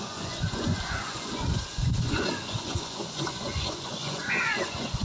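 A wooden-handled ladle stirring a thick masala frying in ghee in a clay handi, with soft knocks of the ladle against the pot and a faint sizzle. A short chirp sounds a little past four seconds in.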